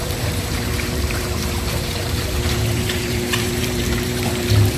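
Steady rushing noise, like running water, with faint steady hums underneath.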